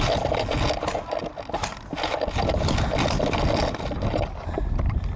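Footsteps on dry dirt with gear and a carried rifle rattling, a dense run of irregular knocks that eases off about three and a half seconds in.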